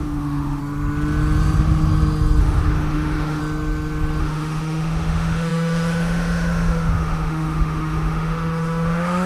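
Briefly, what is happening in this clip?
Turbocharged Edge Performance EPEX 300 Yamaha engine of a Just Aircraft Highlander STOL plane running steadily at low power with the propeller turning.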